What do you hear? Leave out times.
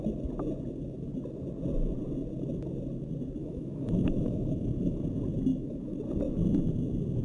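Muffled underwater water noise picked up by a submerged camera: a dense low rumble and sloshing that swells and fades, with faint ticks.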